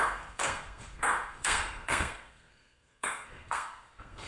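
Table tennis rally: a table tennis ball struck back and forth, sharp clicks of paddle hits and table bounces about two a second, with a short gap just before the middle.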